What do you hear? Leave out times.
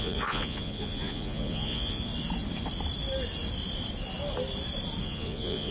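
Steady chirring of crickets at dusk in the forest, at two high pitches.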